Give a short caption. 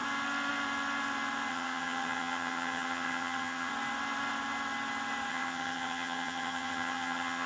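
FPV quadcopter's electric motors and propellers whining in flight.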